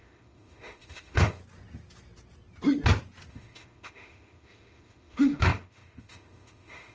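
Heavy punching bag taking knee strikes: five heavy thuds, one about a second in, then two quick pairs about two and a half and five seconds in.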